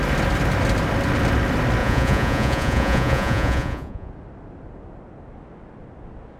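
Engine and road noise inside the cab of a moving utility vehicle: a steady low rumble with rattling. About three and a half seconds in it cuts off abruptly to faint outdoor ambience.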